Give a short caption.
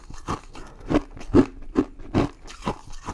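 Freezer frost crunching as it is chewed and pulled apart: a steady run of crisp crackles.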